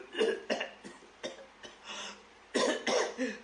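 A man's short, breathy vocal bursts, huffs and grunts without words, coming in an irregular string. The loudest cluster comes about two and a half seconds in.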